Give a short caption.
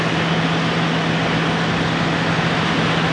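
Steady construction-site machinery noise with a constant low hum.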